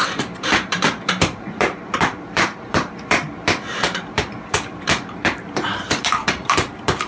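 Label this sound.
tapping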